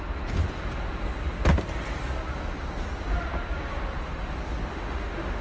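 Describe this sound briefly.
Factory floor ambience: a steady low rumble of industrial machinery, with scattered sharp knocks.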